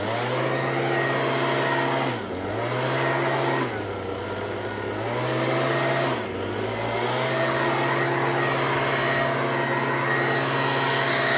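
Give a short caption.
Leaf blower running steadily at high speed.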